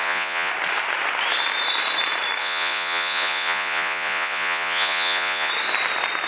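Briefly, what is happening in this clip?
Concert audience applauding steadily in a theatre hall.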